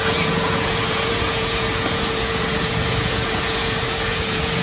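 Steady hiss with a constant mid-pitched hum and a low rumble underneath, unchanging throughout.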